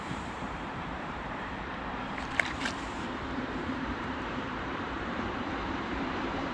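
ChME3 diesel shunting locomotive approaching, running light, its engine drone low and growing louder toward the end. A brief high squeak about two and a half seconds in.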